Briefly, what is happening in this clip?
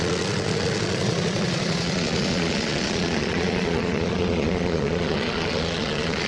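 Double-headed train of a DA-class diesel-electric locomotive and a Ja-class steam locomotive working past: the diesel's steady engine drone under a broad rushing hiss.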